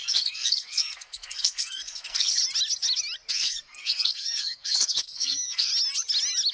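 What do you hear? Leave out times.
Dense, continuous high-pitched chirping and twittering of sunbirds from a bird-lure recording, many quick calls overlapping with only brief pauses.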